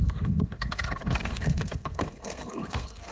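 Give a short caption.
Border collie's paws clicking on asphalt while it pushes a basketball along.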